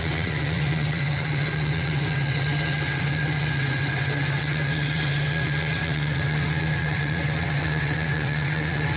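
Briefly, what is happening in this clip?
Diesel passenger train's engine running steadily as the train travels, heard from inside the carriage: a constant low drone with a thin, steady high whine over it.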